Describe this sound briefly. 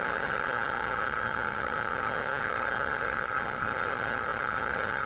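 Steady rush of wind and road noise from riding along a road, picked up by an action camera on the moving vehicle.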